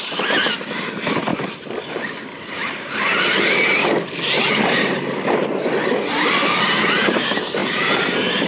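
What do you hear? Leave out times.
Battery-electric Losi LMT radio-control monster trucks racing on a dirt track: the motor whine rises and falls in pitch as they accelerate and let off, over tyre and dirt noise, with a few sharp knocks along the way.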